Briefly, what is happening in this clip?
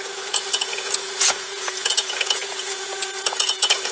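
Screwdriver turning a Prusa i3 bed-levelling screw and a sheet of paper being slid under the nozzle: scattered small clicks and scrapes at irregular intervals, over the printer's steady hum. This is bed levelling by feeling the paper's drag under the nozzle.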